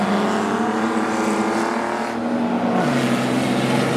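Speedway stock car engines running hard around the track, several engine notes at once, with the main engine note dropping sharply about three seconds in.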